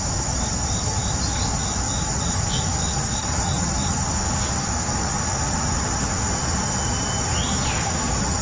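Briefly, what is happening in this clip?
Steady high-pitched insect chorus with no pauses.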